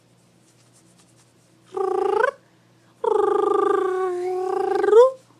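Baby cooing: three drawn-out, high, slightly wavering vocal sounds, a short one about one and a half seconds in, a longer one of about two seconds, and a third starting near the end.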